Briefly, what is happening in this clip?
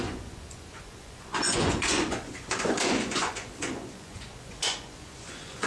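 A door being handled: irregular knocks and clunks as it is opened and shut.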